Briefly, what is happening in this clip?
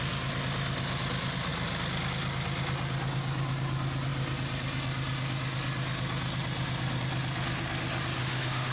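Freight train passing.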